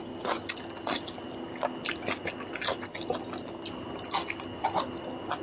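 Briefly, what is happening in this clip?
Close-miked mouth sounds of a man eating curry and rice with his hand: wet chewing and lip smacking, with many short sharp clicks and squishes. A faint steady high whine and a low hum run underneath.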